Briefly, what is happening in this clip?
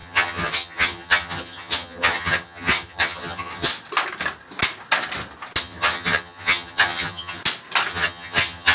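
Wooden handloom being worked in steady rhythm.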